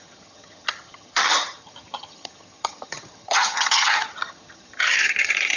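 Ring-pull lid of a small metal food can being pulled open: a click, then a loud short snap about one and a half seconds in as the seal breaks, then scraping and a longer crackling tear near the end as the lid peels back around the rim.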